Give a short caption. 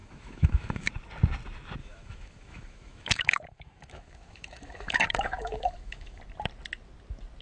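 Water sloshing and gurgling around a camera dipped below the surface, with irregular bursts of muffled, bubbly underwater noise and low rumble.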